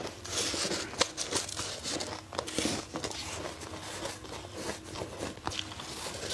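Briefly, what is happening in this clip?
Close-up crunching and chewing of dry shaved ice, a dense run of irregular sharp crackles and crunches.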